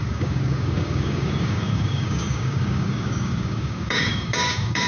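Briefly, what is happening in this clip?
A steady low hum.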